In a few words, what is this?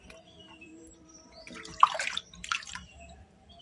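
squeaky toy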